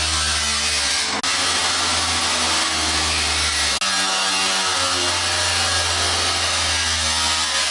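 Handheld angle grinder with a cut-off disc cutting into the steel lid of a metal drum: a loud, steady grinding screech over the motor's hum. It breaks off abruptly and starts again about one and a half and four seconds in.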